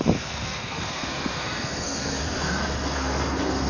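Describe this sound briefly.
Huina radio-controlled excavator's electric drive whirring as it swings its boom and digs its bucket into loose dirt.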